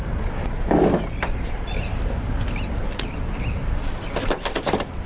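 Wind rumbling steadily on the microphone, with a few sharp clicks and knocks from gear being handled in a pickup truck bed. The clicks come in a quick cluster about four seconds in.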